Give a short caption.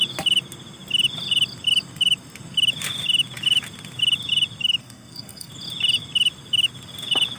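Crickets chirping: quick runs of short high notes repeating over and over.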